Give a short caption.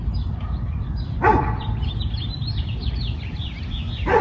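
A dog yipping in short, high calls.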